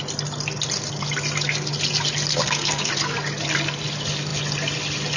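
Milk pouring in a steady stream from a carton into a wide non-stick pan, splashing and spattering with many small drips as the pan fills.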